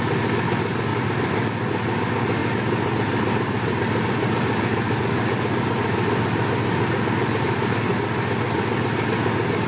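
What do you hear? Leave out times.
GE U23B diesel-electric locomotive's 12-cylinder FDL-12 diesel engine running hard under a self load test, its power dumped into the load box.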